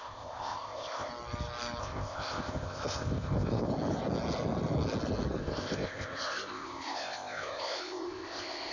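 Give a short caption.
Desert Aircraft DA-60 60cc gasoline two-stroke engine of a large RC Extra 300 aerobatic plane, turning a 24x8 propeller in flight.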